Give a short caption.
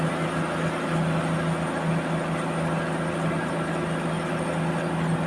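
Band sawmill running, a steady motor drone with machine noise that does not change.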